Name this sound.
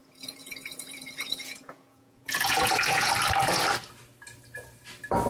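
liquid pouring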